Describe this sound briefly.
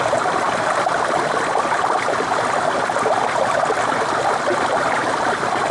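Small mountain stream running down a sloping rock slab into a pool.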